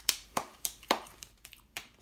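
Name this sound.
chip eating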